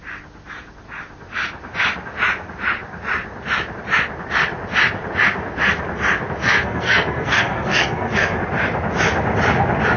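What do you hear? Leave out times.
Steam locomotive working hard.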